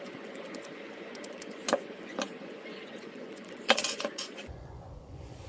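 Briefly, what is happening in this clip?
Screwdriver and small screws clicking and clinking as a soldering iron's plastic handle is unscrewed and pulled open: a series of separate sharp clicks.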